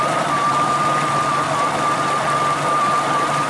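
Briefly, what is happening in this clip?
3D-printed RC snow blower's electric motor and gear drive (Traxxas differential) spinning its impeller and throwing a stream of water out of the chute: a steady high whine over rushing, splashing water.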